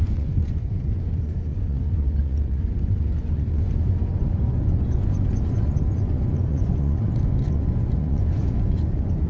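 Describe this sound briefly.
Steady low rumble inside the cabin of a jet airliner taxiing on the ground.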